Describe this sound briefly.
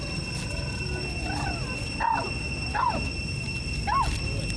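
Newborn long-tailed macaque crying: high, falling whimpers and squeals.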